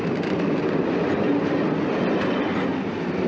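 Passenger train running along the rails: a steady rumble of wheels and carriages.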